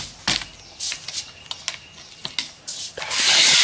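Light hollow knocks and clicks of a PVC-pipe helicopter door holder with foam-padded uprights being handled on a concrete floor. Near the end comes a loud hiss lasting just over a second.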